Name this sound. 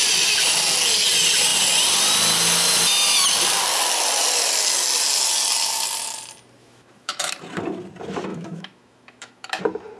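power drill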